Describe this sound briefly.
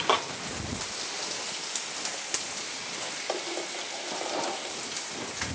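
Sliced sausage and diced onion frying in butter in a pan, a steady sizzle, with scattered clicks and knocks from kitchen handling.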